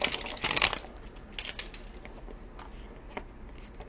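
Plastic wrap crinkling off a Toy Mini Brands capsule ball for about the first second, then faint scattered clicks and scratches as a fingernail slits the seal stickers along the ball's plastic seams.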